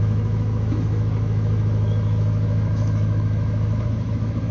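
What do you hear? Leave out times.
Steady diesel engine drone from a working backhoe loader and an idling tractor.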